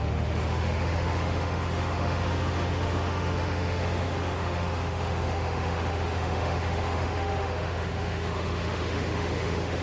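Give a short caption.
Cessna 182's single piston engine and propeller running steadily.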